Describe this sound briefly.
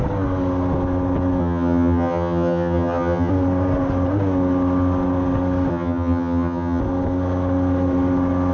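Water-jet outboard motor running steadily at high revs under load, driving an inflatable boat up a river rapid. Its pitch briefly wavers up and down several times.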